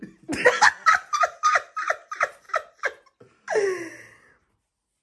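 A person laughing in a run of short bursts, about three a second, followed a little later by one longer laugh that falls in pitch.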